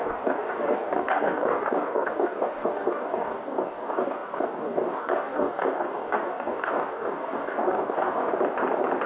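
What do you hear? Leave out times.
Fireworks and firecrackers crackling in dense, rapid strings of pops.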